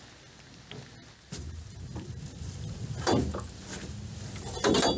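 A gill net being hauled by hand into a small boat: knocks and clatter of the net and its weights against the hull, with sharp knocks about three seconds in and again near the end, after a muffled, quiet first second and a half.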